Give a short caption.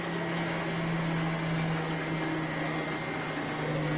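Xylem centrifugal pumps and their electric motors running in the pump room: a steady mechanical whine with several held high tones over a low hum.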